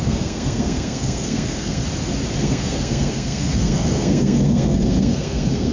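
Thunder rumbling low and continuously, swelling louder a little past the middle, over the steady hiss of heavy rain.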